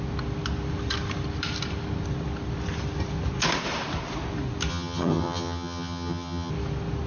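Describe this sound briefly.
Scattered sharp clicks and light clinks from hands working an air circuit breaker and its handheld trip-unit test set, over a steady low hum.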